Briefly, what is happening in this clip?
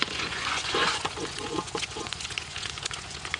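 Food frying and sizzling in a large iron kadai.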